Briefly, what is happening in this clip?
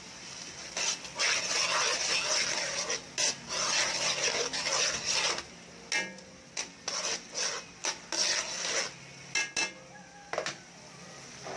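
A kitchen utensil stirring and scraping a thick sauce in a metal cooking pan.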